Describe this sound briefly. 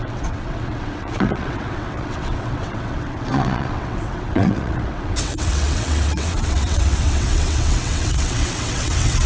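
A few metal clinks from a steel differential cover being handled.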